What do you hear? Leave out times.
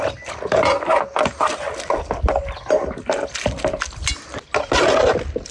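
Food preparation at a table: utensils scraping and clinking against bowls and dishes, with irregular knocks and bursts of handling noise.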